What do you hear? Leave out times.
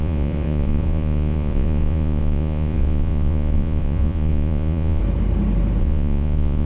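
Steady low rumble and electric hum of a VIRM double-deck electric intercity train, heard from the driver's cab.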